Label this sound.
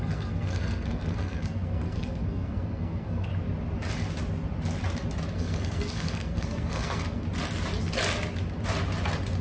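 plastic bag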